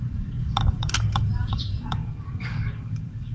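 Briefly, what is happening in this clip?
Small metallic clicks and taps from the centrifugal advance weights and their retaining clip inside an open distributor being worked loose by hand.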